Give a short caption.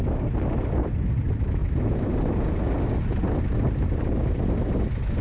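Wind buffeting the microphone of an action camera mounted outside on a minibus carried by a car transporter, over the steady low rumble of the transporter truck. The noise is even throughout.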